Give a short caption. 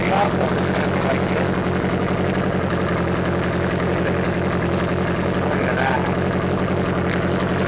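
A 1982 Honda Gold Wing's flat-four engine idling steadily.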